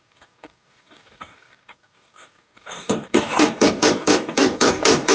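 Hammer tapping a cable staple over electrical wire into the wall, a quick even run of sharp strikes about five a second that starts about three seconds in, after a few faint clicks.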